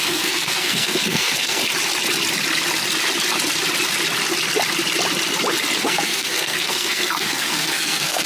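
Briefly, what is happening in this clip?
Pond water trickling steadily, with scattered small splashes from koi crowding and thrashing at the surface.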